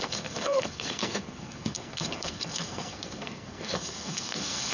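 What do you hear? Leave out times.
Schipperke puppies' paws pattering and scratching on newspaper, as scattered light ticks and rustles.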